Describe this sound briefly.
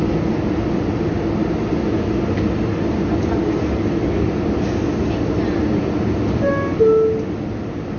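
Interior sound of a Kawasaki R188 subway car running between stations: a steady rumble of the propulsion and wheels on the rails with a low hum.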